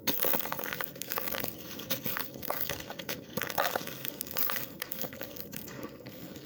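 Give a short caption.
Hands crushing lumps of super-dry dirt and sifting the powder into a plastic basin: irregular dry crunches and crackles, with soft trickling between them.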